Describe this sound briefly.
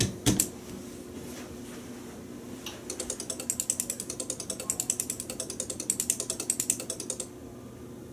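Clicking of the switching relays in an Arduino-driven sequencer for a vintage Otis elevator floor indicator.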